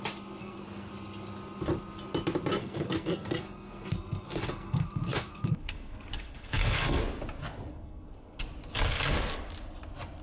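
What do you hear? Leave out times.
Chef's knife chopping spring onion and red bell pepper on a plastic cutting board: irregular sharp knocks of the blade hitting the board, in quick runs with pauses between.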